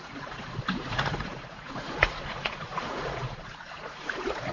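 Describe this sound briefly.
Small waves lapping and splashing against a rocky lake shore, with a few sharp knocks now and then.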